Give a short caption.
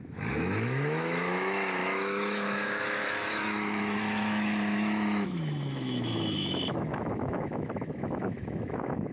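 Toyota Land Cruiser engine revved hard on a loose dirt slope while its tyres spin and throw dirt.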